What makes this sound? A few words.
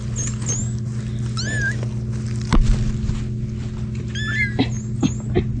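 kitten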